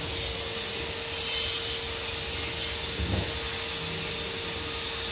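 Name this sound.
rubbing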